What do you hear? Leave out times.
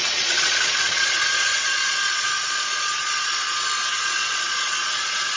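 Machine tool cutting metal: a steady high squeal over a harsh grinding noise.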